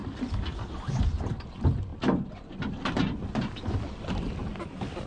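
Wind rumbling on the microphone aboard a small boat, with irregular knocks, bumps and rustling as people move about the fiberglass deck and the camera is handled.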